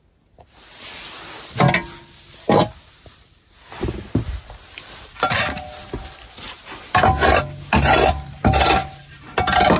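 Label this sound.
stove scraping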